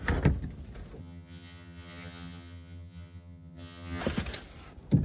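Rummaging in a plastic wheelie bin: handling and rustling noises as a canvas painting is pulled out, with a few short knocks, the loudest about half a second in and near the end.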